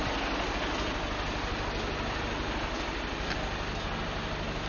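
Steady low drone of an idling diesel truck engine, with a constant rumbling hiss.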